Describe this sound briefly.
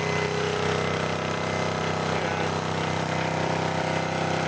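Briggs & Stratton model NP single-cylinder engine running steadily at a constant speed while driving a Farm Master 600 W generator.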